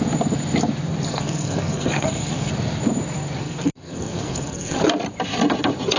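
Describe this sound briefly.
Rustling and knocking of brushwood and a wooden boat, under a steady high insect drone. The sound breaks off abruptly a few times.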